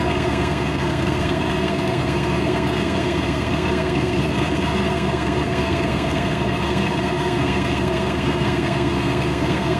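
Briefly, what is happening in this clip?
Supercharged 427 cubic-inch V8 of a 2006 Pontiac GTO, fitted with a TVS2650 supercharger, idling steadily on cold-start warm-up, heard from behind at its dual exhaust tips.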